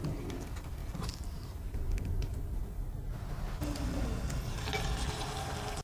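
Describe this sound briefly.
Metal spoon and gloved hand working thick batter in a glass bowl, faint soft squishing and scraping.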